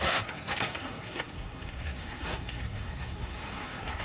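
Tinder and kindling being handled and placed into a folding metal twig stove: light rustling, with a few sharp clacks in the first second and two louder knocks near the end.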